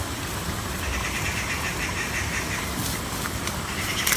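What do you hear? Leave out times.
Local goats bleating faintly.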